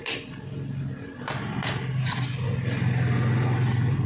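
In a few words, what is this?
phone housing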